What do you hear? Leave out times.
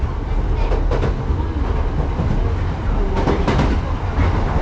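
Sotetsu electric train running, heard from inside the passenger car: a steady low rumble with the wheels clicking over the rails.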